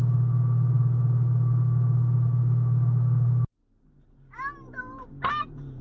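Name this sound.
vehicle collision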